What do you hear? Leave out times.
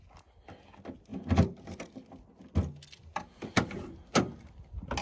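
Irregular clicks and knocks of objects being handled.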